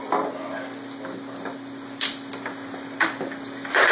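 Scattered light clicks and taps as battery alligator clips and their lead wire are handled against the back of a folding solar panel, with a louder cluster of knocks near the end.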